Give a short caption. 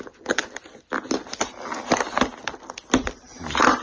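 A plastic toy capsule being handled and twisted open: a run of sharp clicks and crinkles.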